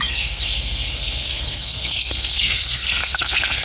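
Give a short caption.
Outdoor village ambience of birds chirping and calling, with a few light clicks and knocks.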